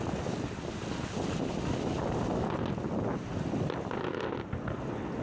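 Fireworks display: shells launching and bursting, with a cluster of sharp cracks and bangs about two and a half seconds in and again between three and a half and four and a half seconds in. Steady wind noise on the microphone runs underneath.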